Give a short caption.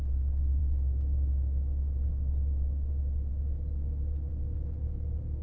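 Car driving at steady speed: a continuous low rumble of engine and road noise, with a faint steady engine hum above it.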